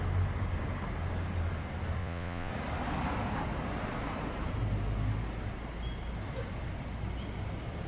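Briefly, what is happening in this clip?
Road traffic going by.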